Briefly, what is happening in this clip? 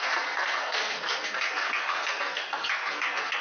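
A small group applauding: dense hand claps that start all at once, with a few sharper single claps standing out.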